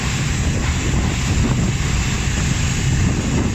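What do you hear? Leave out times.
Passenger ferry's engines running steadily at cruising speed, a loud low drone, with water rushing in the wake and wind buffeting the microphone.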